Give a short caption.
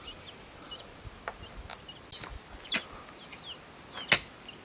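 Small birds chirping over and over in the background.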